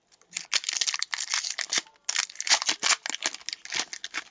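Hockey card pack wrapper being torn open and crinkled by hand: a run of irregular crackles and rustles.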